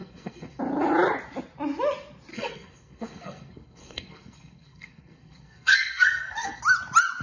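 Young Labrador retriever puppies making play noises: a short growl-like burst about half a second in, then a quick run of high-pitched yips and whimpers in the last two seconds.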